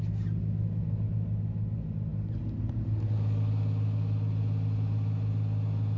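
Boat engine running steadily under way, a loud low drone that grows a little louder about two and a half seconds in.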